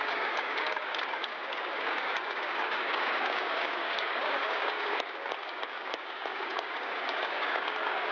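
Large stadium crowd applauding steadily, many hands clapping at once, with sharper individual claps from people close by.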